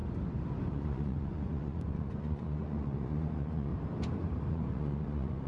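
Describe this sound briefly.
Airliner cabin noise in flight: a steady, even, low rumble of engines and rushing air.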